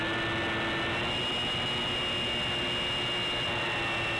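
RC plane's motor and propeller heard from a camera mounted on the plane: a steady high whine over heavy wind rush on the microphone, the whine stepping up in pitch about a second in.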